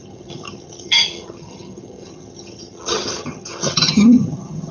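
Metal spoon clinking and scraping against a ceramic plate while eating, in a cluster of clicks and scrapes a few seconds in, after a single sharp click about a second in. A short low hum-like sound rises and falls near the end.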